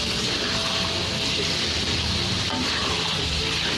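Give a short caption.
Chili sambal sizzling in a metal wok while boiled eggs and fried potato slices are stirred through it with a metal spatula.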